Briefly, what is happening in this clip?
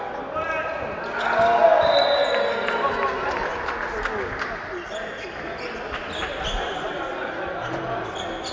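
A basketball bouncing on an indoor court, with players' and spectators' voices echoing in a large gym.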